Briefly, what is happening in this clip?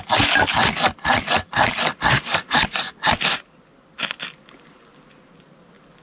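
Dry tinder and kindling being scraped and crumpled by hand while a campfire is being lit.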